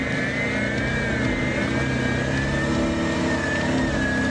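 Jeep Wrangler's engine running under load as it crawls up a rocky dirt trail, its pitch shifting with the throttle. A wavering high whine runs over it.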